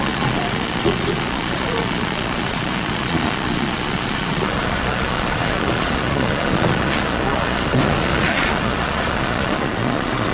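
A vehicle engine running steadily, with indistinct voices and a single knock about seven and a half seconds in.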